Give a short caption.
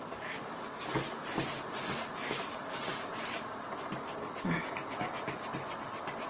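Hands rolling a log of semolina dough back and forth on a worktop: soft, repeated rubbing and brushing strokes, coming in clusters with short pauses between them.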